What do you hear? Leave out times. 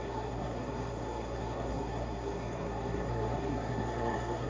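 1986 Lennox G14 Pulse gas furnace running.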